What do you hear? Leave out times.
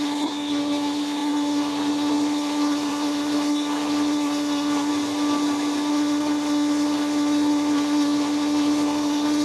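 Small 400-watt bullet-style mixer grinder running at one steady speed, its motor giving a constant pitched hum while the blade grinds a dry ingredient into fine powder in the small jar.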